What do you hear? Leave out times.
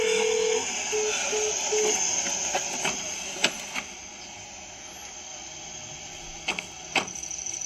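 Telephone call tone.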